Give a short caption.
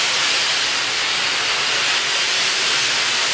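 Norfolk & Western J-class 611 steam locomotive easing forward with steam venting around its cylinders.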